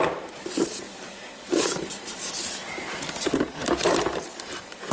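Cardboard mailing box being handled, with a series of irregular knocks, scrapes and rustles, loudest in clusters about two seconds and four seconds in.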